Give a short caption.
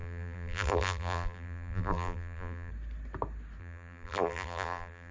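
Chef's knife cutting capsicum and jalapeño on a bamboo cutting board.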